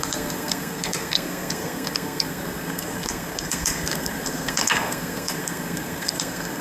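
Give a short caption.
Hedgehog crunching dry cat kibble from a bowl: irregular crisp crunches.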